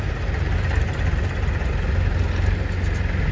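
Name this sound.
diesel engine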